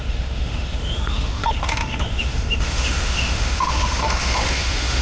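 Mushrooms and cherry tomatoes dropped into a clay pan over embers, landing in a few soft clicks around two and four seconds in, with many short bird chirps and a steady low rumble behind.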